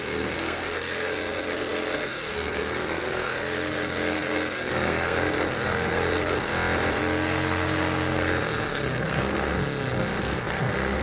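A car engine with a loud exhaust being revved over and over, its pitch climbing and falling, with one long rev in the middle.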